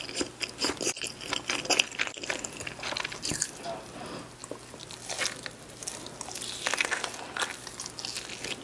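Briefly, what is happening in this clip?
Close-miked biting and chewing of pepperoni cheese pizza, the crust crunching in a dense run of small irregular crackles.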